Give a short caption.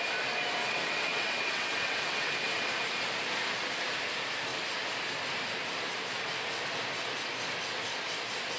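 Lionel O gauge model freight trains rolling along the track: a steady, loud rush of metal wheels and running gear.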